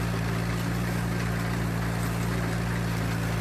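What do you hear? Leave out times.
Allis-Chalmers CA tractor's four-cylinder gasoline engine running at a steady speed.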